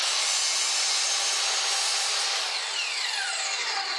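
Electric miter chop saw running and cutting into primed MDF base trim. About halfway through it is switched off, and the blade winds down with a falling whine.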